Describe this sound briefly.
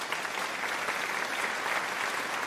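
A pot of tomato ramyeon broth boiling hard, a steady crackly bubbling as the noodles and egg are stirred.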